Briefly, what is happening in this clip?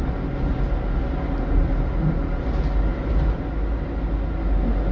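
Inside a Scania single-deck bus on the move: the diesel engine's steady low rumble with drivetrain hum and road noise.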